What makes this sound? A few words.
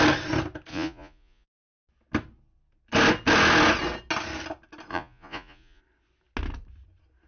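cordless drill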